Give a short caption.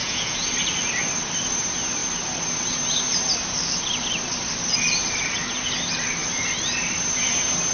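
Outdoor dawn chorus: a steady high-pitched insect drone, with clusters of short bird chirps and whistles coming and going.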